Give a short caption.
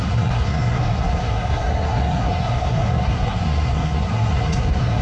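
Lennox EL296 two-stage gas furnace running on high fire: a steady low rumble with a few thin steady tones on top and a handful of faint clicks. The high-fire pressure switch is dropping in and out, which the technician takes for a bad switch.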